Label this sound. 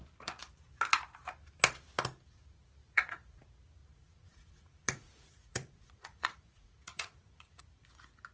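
plastic container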